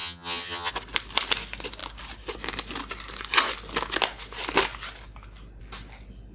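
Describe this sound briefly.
The wrapper and silver foil of a four-finger KitKat bar being torn open and crinkled by hand.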